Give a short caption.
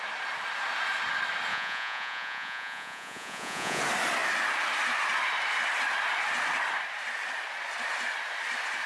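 A locomotive-hauled Corail passenger train approaches and passes close by.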